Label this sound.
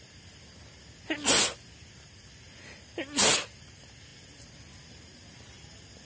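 sneeze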